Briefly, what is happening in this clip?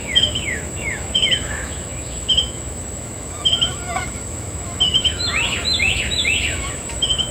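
Birds chirping.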